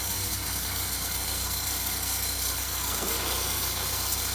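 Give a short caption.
Diesel engine of a 2002 Sreco Flexible 39 hp sewer rodder idling steadily.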